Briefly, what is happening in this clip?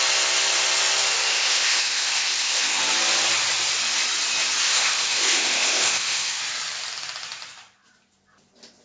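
Corded electric drill with a 6 mm bit boring a hole into a plastered wall, its motor running under load with the pitch dipping and recovering a few times.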